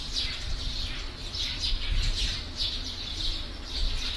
永惠廟, 壯圍鄉古亭村 - In the temple plaza
In the temple plaza, Traffic Sound, Birdsong
Zoom H6 MS+ Rode NT4